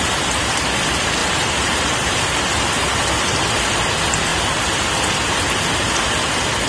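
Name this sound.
rain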